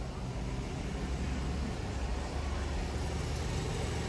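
Minibus engine and road noise heard from inside the cab while under way: a steady low rumble.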